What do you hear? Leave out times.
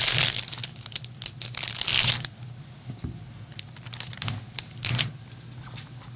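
A sealed pack of 2020 Bowman Draft baseball cards being torn open.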